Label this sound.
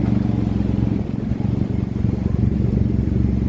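vehicle engine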